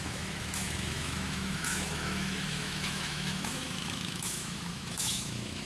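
A sepak takraw ball being kicked back and forth in a rally, a short sharp smack every second or so, about six in all. Under it runs a steady low hum.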